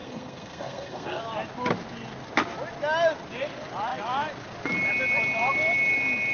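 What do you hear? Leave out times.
Men's voices calling and shouting over a crowd.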